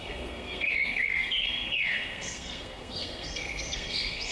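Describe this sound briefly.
Birds singing.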